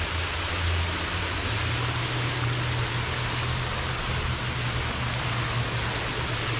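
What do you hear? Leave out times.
Water falling in sheets from the rims of a two-tier fountain into its basin: a steady splashing rush, with a low rumble underneath.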